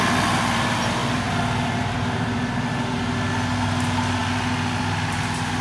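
Compact John Deere tractor's diesel engine running steadily under work, growing slightly fainter as the tractor moves away.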